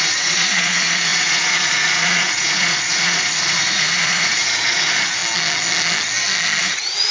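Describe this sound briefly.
Electric angle grinder grinding a steel knife blank, with a continuous rasping whir.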